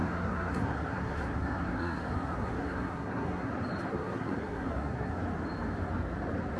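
Steady rumble of downtown street traffic, with faint high ticks about every two seconds.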